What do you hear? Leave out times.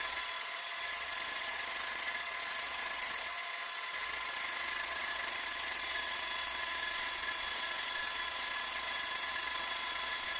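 Biax electric power scraper running steadily, its carbide blade stroking lightly over a surface plate to take down the high spots. A continuous buzzing whine made of several fixed tones.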